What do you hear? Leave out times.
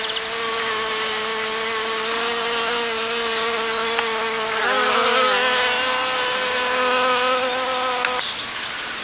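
Honeybee buzzing in flight: a steady wingbeat hum that comes in three long spells with short gaps between.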